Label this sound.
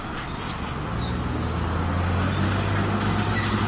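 heavy machinery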